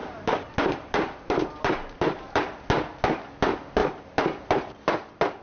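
Two wooden mallets taking turns pounding a slab of peanut brittle on a thick wooden block, a steady run of sharp knocks at about three strikes a second. The pounding flattens the peanut candy into a thin sheet.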